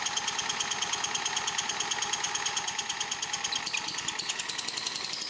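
Single-cylinder lawn mower engine spun over by a drill on its flywheel nut: a fast, even chugging of the turning engine under the steady whine of the drill motor, without the engine catching. Its cylinder head is held on only by zip ties and two head bolts, and it leaks air around the bolt holes, so it cannot start.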